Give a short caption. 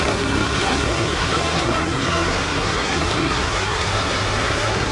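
Ford 3600 tractor's three-cylinder engine running steadily on the road, out through a tall vertical muffler.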